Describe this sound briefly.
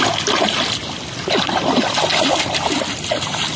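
Australian Cattle Dog swimming with a toy in its mouth.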